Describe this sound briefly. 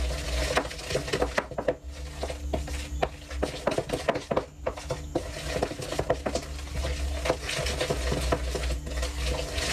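Cake batter being beaten by hand with a wooden spoon in a large mixing bowl. The spoon keeps up a fast, continuous run of knocks and scrapes against the bowl.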